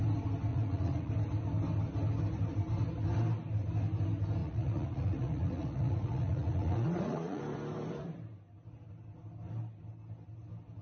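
Turbocharged Fox-body Mustang drag car's engine running loudly and steadily, revving up in a short rising sweep about six and a half seconds in, then falling away sharply about a second later.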